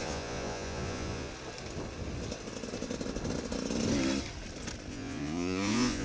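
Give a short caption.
Dirt bike engine ridden off-road, its pitch rising and falling with the throttle and gear changes.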